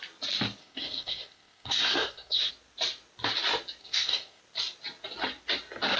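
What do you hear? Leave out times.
Foil-wrapped SP Authentic hockey card packs crinkling and rustling as they are handled, pulled from their cardboard boxes and stacked, in irregular bursts with short pauses.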